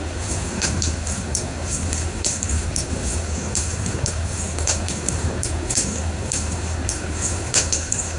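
Knitting needles clicking faintly and irregularly, about one to two clicks a second, as stitches are worked along a row.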